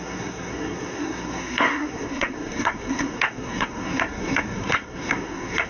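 Chef's knife chopping a raw carrot on a wooden cutting board, the blade knocking the board about two and a half times a second, starting about two seconds in.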